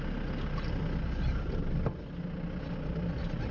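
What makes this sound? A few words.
vehicle engine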